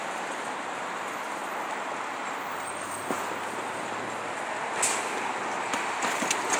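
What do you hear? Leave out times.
Steady noise of traffic passing on a multi-lane road.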